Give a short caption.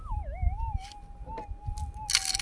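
Minelab GPX 6000 metal detector's threshold tone humming and wavering in pitch, briefly changing to higher steady tones.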